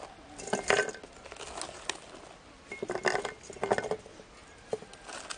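Rose hips and berries dropped by hand into a glass teapot: a few short taps and clinks against the glass. The loudest come about a second in and in a cluster around three to four seconds in.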